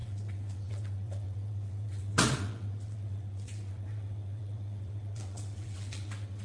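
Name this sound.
bakery work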